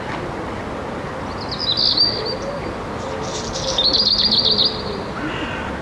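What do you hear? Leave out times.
A songbird sings two short, high, rapid trilled phrases.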